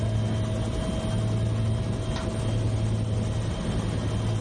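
Helicopter engine and rotor noise heard inside the cabin with the side door open while hovering: a loud steady drone with a steady thin whine above it, and a single brief click about two and a half seconds in.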